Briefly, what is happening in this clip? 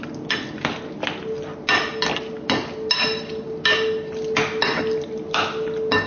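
Bare hands mixing chicken pieces in a wet marinade in a mixing bowl.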